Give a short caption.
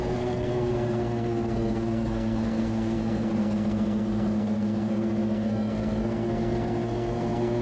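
Cabin sound of a 1967 Volvo Amazon 122S wagon driving at steady speed.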